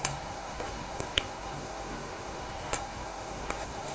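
About half a dozen faint, scattered clicks of a computer mouse and keyboard as the 3D software is operated, over a steady faint hum.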